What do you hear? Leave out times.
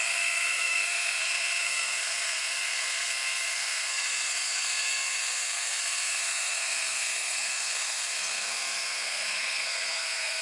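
Cordless drill running steadily, spinning a 3-inch polishing pad loaded with rubbing compound against a plastic taillight lens.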